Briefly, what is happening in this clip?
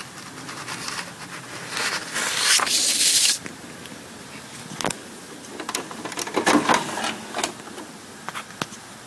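Printed paper sheets being handled, rustling and crinkling in irregular bursts.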